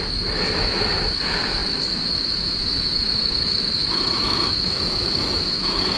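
Insects calling: a steady, unbroken high-pitched trill held at one pitch throughout.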